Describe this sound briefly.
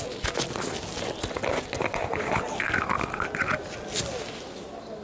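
Gloved hands handling a small plastic jar of Vicks VapoRub.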